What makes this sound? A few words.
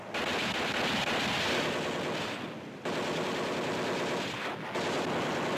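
machine gun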